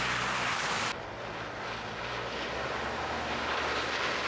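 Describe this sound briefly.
Off-road SUV's engine running as it drives fast along a muddy track, its tyres splashing and hissing through puddles and wet mud.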